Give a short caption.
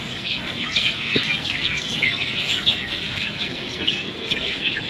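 Many birds chirping at once: a dense, continuous chorus of quick short calls.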